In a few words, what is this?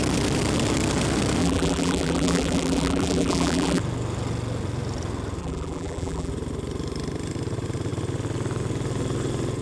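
motorcycle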